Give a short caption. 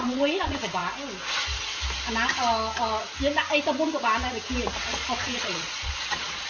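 Chicken and lemongrass sizzling in a hot wok, stirred and scraped round the pan with a wooden spatula.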